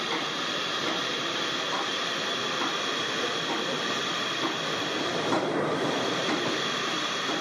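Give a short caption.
Train sounds from a model railway layout over a steady background hubbub.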